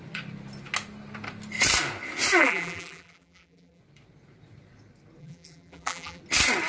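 Impact wrench running in two short bursts, about two seconds in and again near the end, spinning out the 10 mm valve-body bolts of an automatic transmission. Each burst winds down in falling pitch as the trigger is let go.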